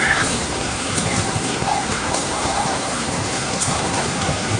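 Steady rain falling on a street, an even hiss with a few sharp ticks of single drops.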